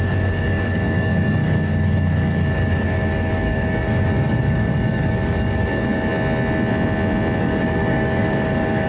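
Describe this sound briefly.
Airbus A320-200 jet engines at takeoff thrust heard from inside the cabin: a steady loud noise with several held whining tones.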